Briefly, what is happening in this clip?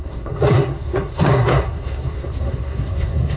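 Corrugated cardboard carton being handled and its flaps folded shut.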